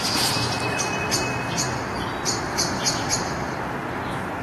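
A small bird chirping outdoors: a string of short, high chirps, some close together, over a faint steady background hiss. A single sharp click sounds right at the start.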